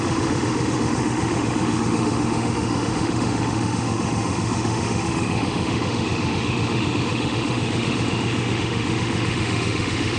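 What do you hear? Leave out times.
Two Alco diesel locomotives working under load, their engines making a steady, loud rumble as they approach and pass directly beneath the listener.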